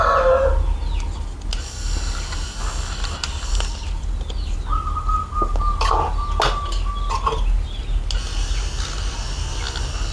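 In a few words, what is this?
rooster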